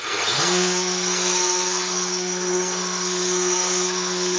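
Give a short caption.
Bosch GET75-6N random orbit sander in its aggressive turbo mode, with 150-grit paper on epoxy and wood.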